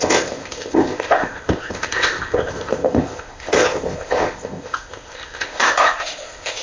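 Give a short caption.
Cardboard boxes being handled and taped shut with a packing-tape dispenser: irregular knocks, taps and scrapes, with the rasp of tape pulled off the roll.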